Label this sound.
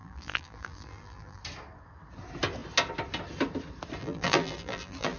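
cable handling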